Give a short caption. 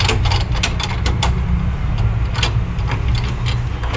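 Irregular light clicks and taps of a hand driver working a nut loose on a photocopier's metal frame, over a low steady hum.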